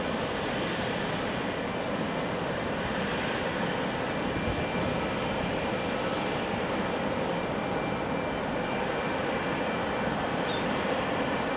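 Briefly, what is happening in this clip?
Airliner jet engines running on the airport apron: a steady roar with a constant whine laid over it, unchanging in level.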